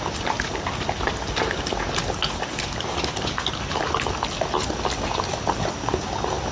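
A dog eating soft, wet food (egg and dried-pollock radish soup) from a wooden bowl: irregular wet chewing and lapping clicks, busiest about halfway through.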